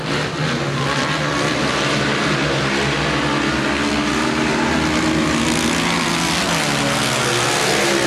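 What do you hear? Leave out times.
Several racing quad bikes (ATVs) running hard around a dirt speedway track, their engines loud and overlapping, rising and falling in pitch as they come through the bends.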